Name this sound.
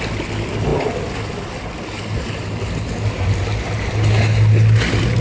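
boat engine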